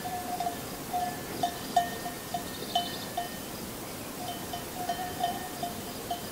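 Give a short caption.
Sheep bells on a grazing flock clinking at uneven intervals, each a short ring at the same pitch.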